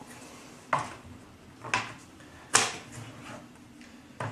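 Light wooden knocks as stacked wooden player-board trays from a board-game box insert are lifted out and set down: four short clacks about a second apart, the third the loudest.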